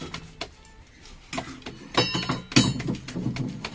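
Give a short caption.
Soft irregular pats of flatbread dough being flattened by hand, with sharp crackles from a wood fire.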